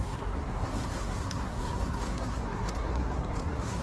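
Steady road traffic on a busy street, a continuous noise with a heavy low rumble.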